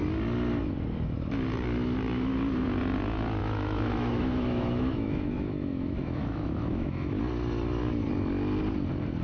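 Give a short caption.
Single-cylinder trail motorcycle engine running under throttle while riding, its pitch rising and falling as the throttle is opened and eased.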